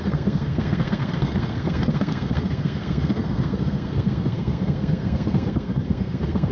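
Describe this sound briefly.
Wind buffeting the microphone: a steady low rumble that flutters rapidly in loudness.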